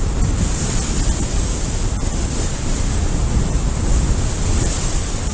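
Loud, steady wind noise on the microphone of a camera carried by a speedflying pilot in flight: airflow over the mic, a deep rumble with a hiss above it.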